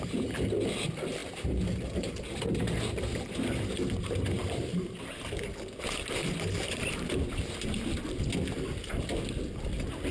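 Muffled, irregular knocks and rustling of a salmon gillnet being hauled and picked in a boat, heard through a waterproof camera case.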